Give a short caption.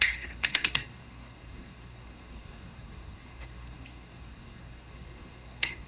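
Ratchet head of a torque wrench clicking on a connecting-rod cap bolt.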